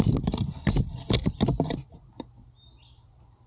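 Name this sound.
rustling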